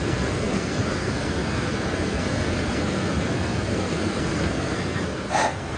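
Steady rushing of river water below a dam. Near the end come two short scuffs about a second apart, footsteps on concrete steps.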